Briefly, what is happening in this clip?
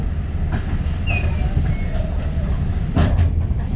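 London bus on the move: steady engine and road rumble with scattered knocks and rattles from the bodywork.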